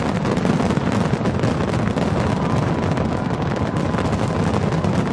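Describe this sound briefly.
Aerial fireworks barrage.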